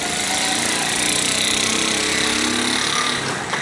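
A loud, steady engine noise close by, easing off near the end.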